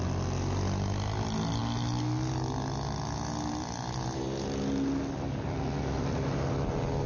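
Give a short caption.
Husqvarna FS 450 supermoto's single-cylinder four-stroke engine ridden hard, its revs rising and falling over and over through the laps.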